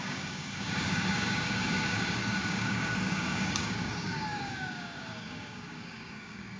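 Gordon Major cylinder vacuum cleaner running steadily, then its switch clicks off about halfway through and the motor winds down with a falling whine.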